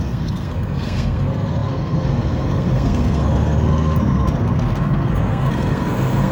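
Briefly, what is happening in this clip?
A car pulling away from a standstill and driving on.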